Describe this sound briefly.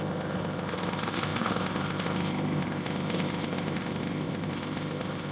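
Mini excavator's engine running steadily while it digs.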